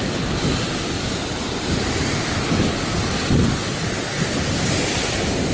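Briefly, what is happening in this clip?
Small ocean waves breaking and washing up onto a sandy beach in a steady hiss, with wind buffeting the microphone in low rumbling gusts a few times.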